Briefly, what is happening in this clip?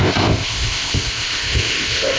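Vegetables and prawns sizzling in a frying pan with a steady hiss, while a utensil stirs them, knocking against the pan several times.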